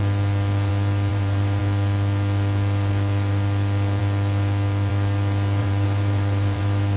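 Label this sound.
electrical hum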